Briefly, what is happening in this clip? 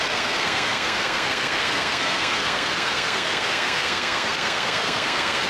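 Steady, loud wind rushing over the microphone of a camera mounted on a tandem hang glider in flight.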